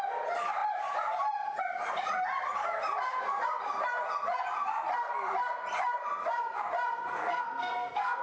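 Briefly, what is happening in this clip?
A litter of newborn puppies whimpering and squealing, several high cries overlapping without a break.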